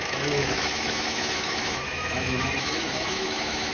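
Worn-out cordless drill running steadily with a harsh hiss, while flame spits from its motor housing.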